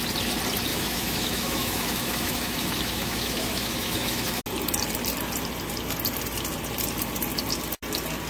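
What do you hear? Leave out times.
Tofu frying in hot oil in a pan: a steady sizzle with frequent small crackles and pops, broken by two brief gaps.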